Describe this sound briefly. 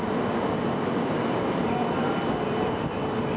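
E4 series Shinkansen standing at the platform with its onboard equipment running.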